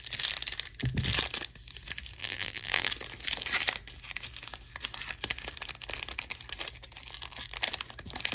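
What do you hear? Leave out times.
Plastic wrapper of a 2021 Topps Big League baseball card pack crinkling and tearing as it is ripped open by hand: a dense, continuous run of crackles.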